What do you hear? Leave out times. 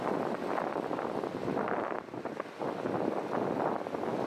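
Hitachi Zaxis hydraulic excavator working under load as it digs soil and swings to load a dump truck, its diesel engine and hydraulics making a loud, steady machine noise throughout.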